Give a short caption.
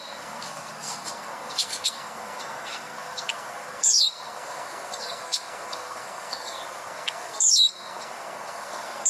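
Red-winged blackbird calling.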